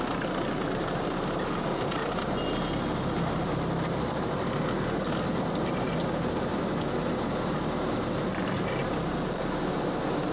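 Steady engine and road noise heard inside a car's cabin as it drives slowly, with a few faint ticks.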